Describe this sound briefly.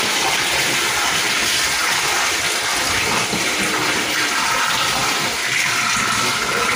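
Water poured from a large plastic tub into the drum of a top-loading washing machine.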